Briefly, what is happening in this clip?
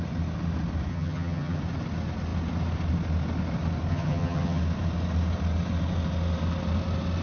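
Kubota rice combine harvester running steadily while cutting rice.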